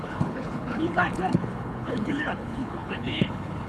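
Players calling and shouting to one another across a football pitch, with a couple of sharp ball kicks, the louder one about three and a half seconds in.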